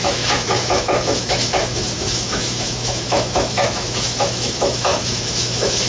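Ground meat sizzling as it fries in a pan on the stovetop, with repeated short scrapes and clicks of a utensil stirring and breaking it up.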